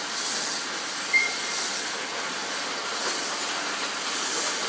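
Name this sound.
lathe machine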